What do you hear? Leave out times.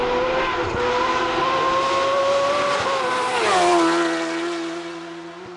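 Kawasaki Ninja H2R's supercharged 998 cc inline-four at high revs as the bike approaches at speed, its pitch climbing steadily.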